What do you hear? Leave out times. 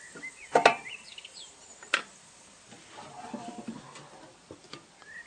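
Wooden spatula scraping and knocking against a stainless steel gastronorm pan while stirring onions and garlic in oil.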